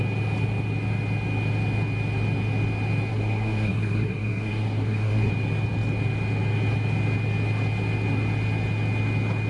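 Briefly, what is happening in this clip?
Cabin noise inside a McDonnell Douglas MD-88 taxiing, its tail-mounted Pratt & Whitney JT8D engines running steadily at low power: a strong low hum with a thin high whine above it.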